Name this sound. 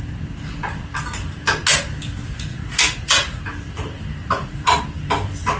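hand tools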